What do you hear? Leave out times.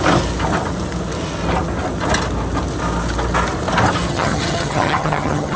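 JCB backhoe loader's diesel engine running under load while its bucket digs into and breaks rock, with irregular cracking, scraping and clattering of stones throughout.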